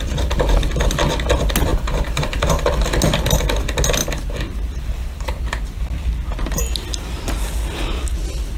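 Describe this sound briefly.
Scattered light clicks and taps of hands fitting wiring and parts inside a plastic blender base.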